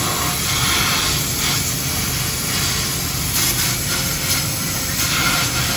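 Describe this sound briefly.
Welding on a car's exhaust pipe: a steady crackling hiss over a low hum.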